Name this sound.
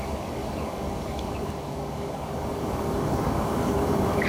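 engine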